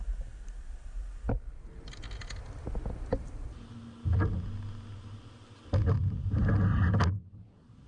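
A handheld power tool's motor running in three short trigger pulls, the middle one the longest, after a low rumble of wind on the microphone.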